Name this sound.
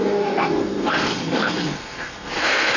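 cat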